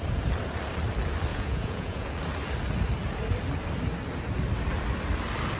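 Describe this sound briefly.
Heavy rain hissing steadily on a wet street, with wind buffeting the microphone in a low, fluttering rumble.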